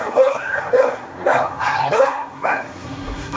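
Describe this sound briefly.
Many dogs in a large breeding kennel barking and yipping over one another, with a steady low hum underneath.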